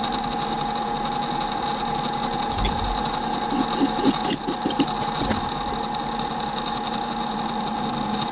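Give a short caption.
A few scattered clicks and knocks of handling.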